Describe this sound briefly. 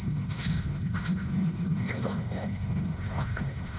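Steady high-pitched drone of insects in tropical forest.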